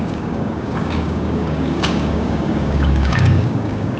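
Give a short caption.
Hands squeezing and rubbing grated potato in a bowl of water, washing it: wet squishing with drips of water.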